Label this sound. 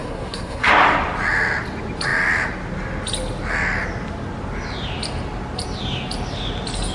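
bird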